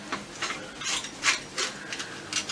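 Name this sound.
coat rack parts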